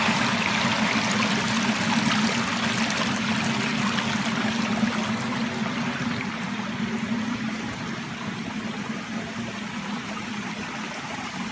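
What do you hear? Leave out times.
Water of a small stream running and splashing down over rocks.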